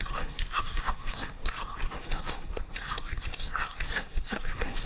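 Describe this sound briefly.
Close-miked chewing and crunching of foam ice: a dense, continuous crackle of ice breaking between the teeth.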